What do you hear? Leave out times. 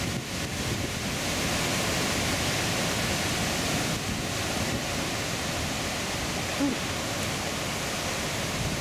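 Heavy storm surf breaking over a lava-rock shoreline, a steady rushing noise of waves and whitewater.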